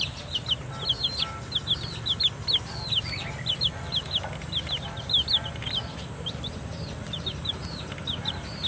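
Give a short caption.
Newly hatched chicks peeping in quick runs of short, high-pitched cheeps.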